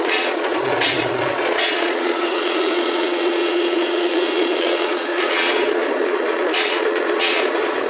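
One-bag mortar mixer driven by a 7.5 hp single-phase electric motor, running with its drum empty: a steady machine hum with several sharp metallic clanks at irregular intervals.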